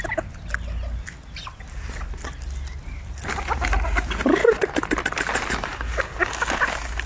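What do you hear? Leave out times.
Serama bantam chickens clucking around the feeding spot.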